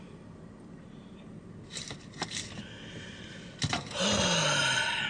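A few clicks and short rustles, then a loud breathy sigh from a person, its pitch falling, lasting about a second near the end.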